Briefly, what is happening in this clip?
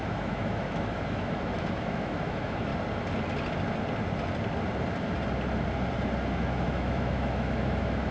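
Isuzu Turquoise midibus's four-cylinder diesel engine idling steadily while the bus stands still.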